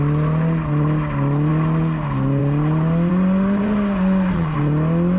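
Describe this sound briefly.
Toyota GR86's 2.4-litre flat-four engine revving up and down under hard driving while drifting, with the tyres squealing in stretches.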